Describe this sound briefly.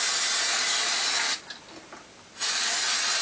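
Aerosol cleaner can spraying onto an engine oil pickup tube to clean it, in three bursts.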